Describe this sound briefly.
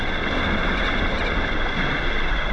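Water rushing and splashing along the bow of a boat under way, mixed with wind on the microphone, as a steady roar with a ringing hiss that swells and fades a few times.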